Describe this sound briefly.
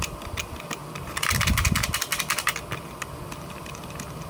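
Plastic LEGO combination safe mechanism clicking as its knob and dial are worked by hand: scattered single clicks.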